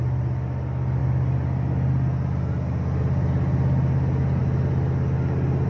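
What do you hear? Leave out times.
Jet boat engine running steadily at speed.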